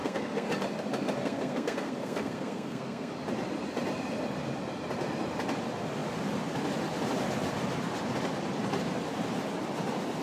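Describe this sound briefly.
Autorack cars of a CSX freight train rolling past close by: a steady rumble of steel wheels on rail, with clicking as the wheels cross rail joints and a faint wheel squeal.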